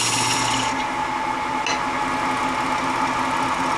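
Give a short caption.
A wood lathe runs with a steady hum while a gouge cuts a spinning wet-wood bowl blank, in repeated bursts of cutting noise as shavings come off.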